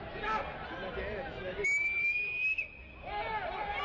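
Ringside crowd voices and shouts, broken about halfway through by one loud, shrill whistle held for about a second, its pitch rising slightly.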